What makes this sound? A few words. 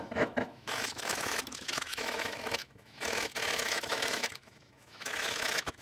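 rasp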